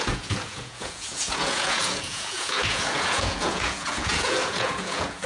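Puffs of breath blown into a latex balloon to inflate it, with a few soft low thumps.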